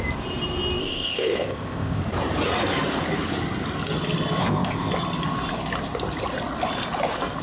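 Bara (lentil fritters) sizzling in hot frying oil: a steady hiss, with a few clinks of a metal ladle against the pots.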